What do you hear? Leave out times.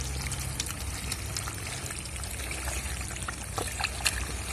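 Hands squelching and scooping through wet pond mud, with muddy water dribbling and splashing. The sound is faint, with scattered short wet splats over a low steady rumble.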